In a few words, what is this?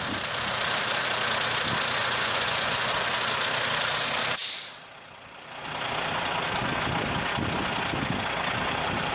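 diesel truck engine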